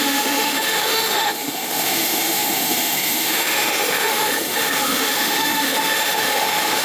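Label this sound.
band saw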